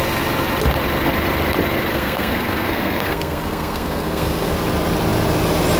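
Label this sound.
traffic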